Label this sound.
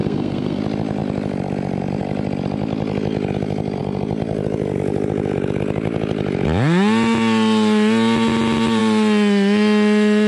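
chainsaw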